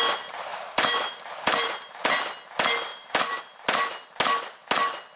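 A Makarov-variant 9x18 semi-automatic pistol firing steady slow fire, about ten shots spaced roughly half a second apart. Each shot is followed by a short metallic ring.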